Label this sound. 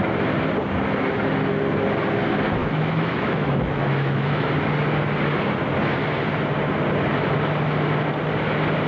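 boat engine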